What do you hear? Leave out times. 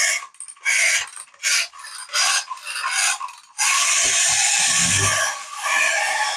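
Schylling tin clockwork dog being wound, several short rasping strokes from the key and spring mechanism.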